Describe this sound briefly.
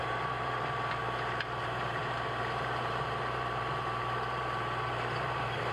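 Kubota L3901 compact tractor's three-cylinder diesel engine running under load while its PTO drives a 6-foot rotary tiller, the tines churning through plowed clay soil in a steady mechanical drone.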